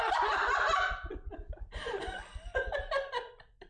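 Several people laughing together at a joke, hardest in the first second, then easing into broken chuckles.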